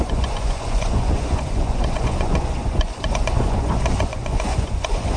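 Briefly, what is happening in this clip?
Wind buffeting the microphone in a steady low rumble, over water rushing past the hull of a J-35 sailboat heeled under sail.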